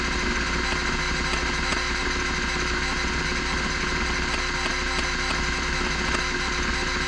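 Miniscribe 3425 20 MB MFM hard drive running a random-seek test: the spindle motor hums and whines steadily and loudly, under rapid, irregular clicking from the stepper-motor head seeks.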